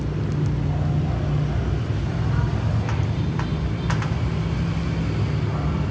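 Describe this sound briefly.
A steady low hum runs throughout, with a few sharp clicks and knocks as a durian's spiky husk is pried apart over a stainless steel tray.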